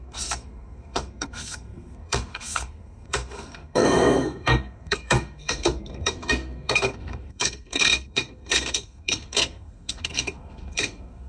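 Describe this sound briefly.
Rapid series of sharp plastic clicks and taps as highlighters, pens and a small plastic spray bottle are handled and set down on a desk, with a couple of short hisses.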